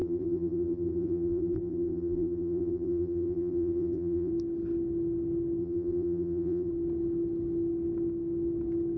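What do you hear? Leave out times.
Steady cabin drone inside an Airbus A330 airliner taxiing with its engines at low power: an unchanging hum over a low rumble.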